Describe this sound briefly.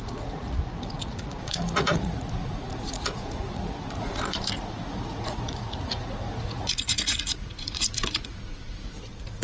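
Scattered small metallic clicks and clinks of wiring and splicing connectors being handled and snapped onto wires.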